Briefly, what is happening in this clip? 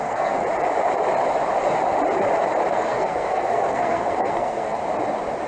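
Seawater washing and splashing steadily around concrete wave-break blocks at the foot of a seawall.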